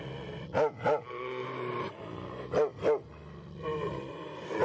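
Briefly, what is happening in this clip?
Tibetan mastiffs growling low and steadily.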